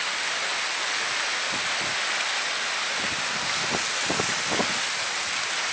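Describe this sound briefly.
Swollen, muddy floodwater rushing steadily down a concrete canal after heavy rain.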